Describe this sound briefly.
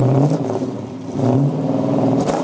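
Car engine revving and accelerating, its pitch rising and falling several times.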